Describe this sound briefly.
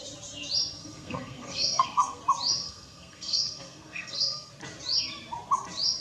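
Bird calls.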